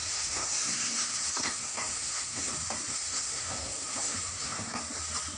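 Onion-tomato masala frying in oil in a metal kadai, sizzling steadily as a thick ground onion paste is stirred in, with a metal spatula scraping and knocking against the pan again and again. The sizzle drops away sharply near the end.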